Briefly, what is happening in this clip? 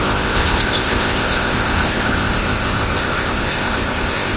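Ford F53 motorhome engine idling steadily, heard from inside the cabin with the engine cover off, during a fuel pressure check on its newly fitted fuel pump.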